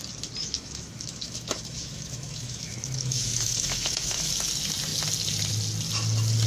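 Hot oil sizzling in a kadhai as mustard and cumin seeds are tempered for a tadka. There are a few sharp crackles at first, then the sizzle grows louder and steadier from about three seconds in.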